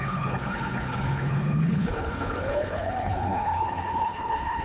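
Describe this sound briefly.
Police sirens.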